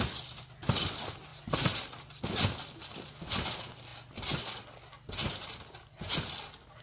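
A child bouncing on a garden trampoline: regular thuds from the mat about once a second, each with a short hiss.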